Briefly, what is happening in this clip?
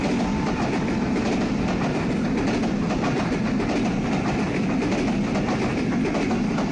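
Bangladesh Railway's Rupsha Express, a passenger train with PT INKA-built coaches, approaches and passes close by at speed.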